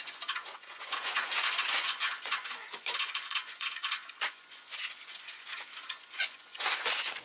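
Light, irregular metallic clicks and clinks of a socket wrench and nuts working on a generator's sheet-metal air-intake cover as the nuts are loosened. There is a louder clatter near the end as the cover is handled.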